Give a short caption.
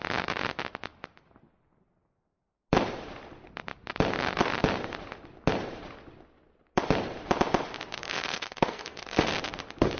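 Fireworks going off in rapid volleys: many sharp bangs of bursting shells run together into dense crackling.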